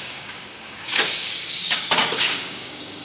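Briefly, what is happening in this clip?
Automatic pallet strapping machine for PET (plastic-steel) strap working through its cycle.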